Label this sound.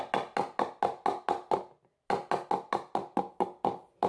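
whisk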